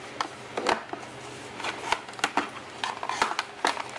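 Eyeshadow palettes clicking and knocking against one another and the drawer as they are handled and rearranged, a dozen or so irregular sharp clacks.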